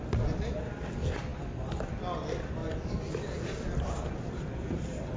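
Cardboard shipping case being handled and opened by hand: flaps and box knocking, with a sharp thump about half a second in and a few lighter knocks after it.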